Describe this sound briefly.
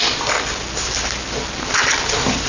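Scissors cutting open a small plastic bag, the blades snipping and the plastic crinkling.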